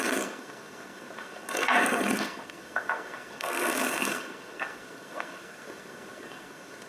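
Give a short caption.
A person breathing hard in and out through the mouth while holding a sip of whisky.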